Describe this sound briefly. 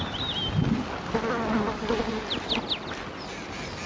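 Wild-animal soundscape: scattered short bird chirps and trills over a few low animal calls.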